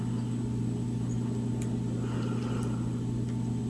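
A steady low background hum, with faint soft sounds of a raw shrimp being handled and turned over in the fingers.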